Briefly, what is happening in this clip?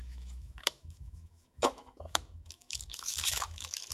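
A hockey card pack's wrapper being torn open. A few sharp clicks come first.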